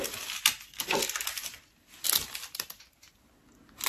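Plastic click-seal bags of flies crinkling and rustling as they are handled: several short rustles over the first two seconds, then two brief ones later.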